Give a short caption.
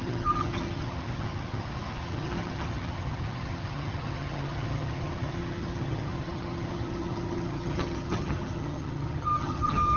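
Bobcat's diesel engine running steadily as it works, its pitch wavering now and then under load.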